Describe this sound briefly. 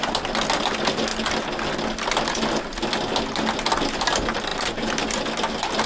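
Hail falling on a hard surface: a dense, steady patter of sharp ticks, with louder single hits scattered among them.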